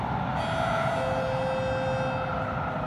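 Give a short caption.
Kawasaki Heavy Industries C151 metro train heard from inside the car, running through a tunnel.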